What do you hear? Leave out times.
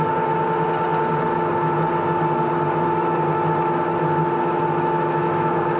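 Metal lathe running steadily at speed, its chuck spinning a steel bar, giving a constant whine made of several steady tones.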